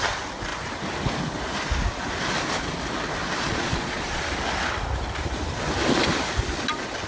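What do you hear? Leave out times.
Steady hiss of skis sliding over wet, rain-soaked snow, with wind buffeting the microphone in low gusts and an occasional sharp click.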